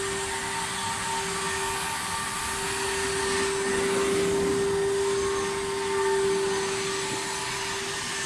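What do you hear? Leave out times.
Carpet extraction wand sucking up rinse water from carpet: a steady hiss of suction air under a steady whine that breaks off briefly now and then.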